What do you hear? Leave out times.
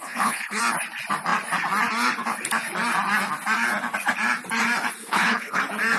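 A flock of Muxan ducks, a White Pekin × Muscovy cross, quacking continuously, with many short calls overlapping.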